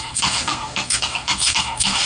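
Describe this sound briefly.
Grooming scissors snipping the hair on a Yorkshire Terrier's paw pad, a scattered series of short, sharp snips, with the dog panting softly.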